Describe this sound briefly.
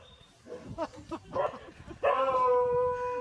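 Dogs barking and yelping in short, scattered calls.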